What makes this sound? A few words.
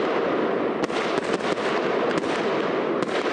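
fireworks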